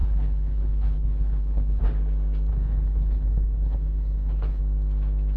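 A steady low hum with several even tones stacked above it, and a few faint scattered clicks, the clearest about two seconds in.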